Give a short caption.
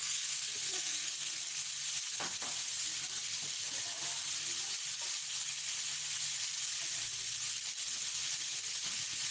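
Ridge gourd and potato pieces sizzling steadily in hot oil in a metal kadai.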